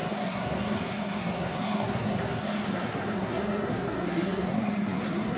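Komatsu PC1250-8R excavator's diesel engine running at a steady speed, a constant hum with steady tones in it; a second, higher tone comes in about two and a half seconds in.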